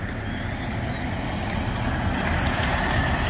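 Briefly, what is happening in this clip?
A Toyota RAV4 SUV driving slowly past close by.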